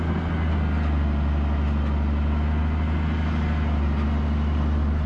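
A heavy vehicle's engine running steadily close by, a loud, unbroken low hum that eases off slightly near the end.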